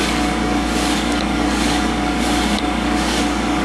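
A steady, low mechanical hum with a constant whine in it, and a light click twice.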